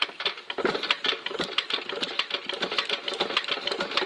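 Chaise Véga stationary engine turned over by hand during a compression test, its mechanism giving a rapid, irregular clicking and clattering.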